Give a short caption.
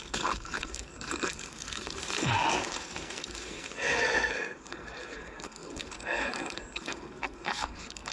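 Wild oyster mushrooms being pulled and broken off a tree by hand, with irregular crackling, snapping and rustling.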